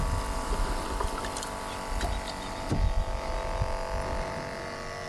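Steady machinery hum from nearby construction with wind rumbling on the microphone, and a few light clicks and knocks.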